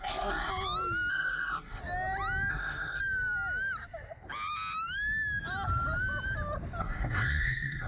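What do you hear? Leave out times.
Two riders screaming on a SlingShot catapult ride, about six long high screams one after another, with wind rumbling on the microphone underneath.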